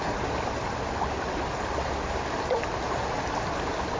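Shallow stream running steadily, faint, with a couple of small clicks about a second in and near three seconds in.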